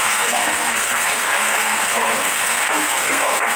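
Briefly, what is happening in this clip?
Fried rice with egg sizzling in a frying pan over a gas flame, with a steady hiss. The spatula scrapes and clicks against the pan many times as the rice is stirred.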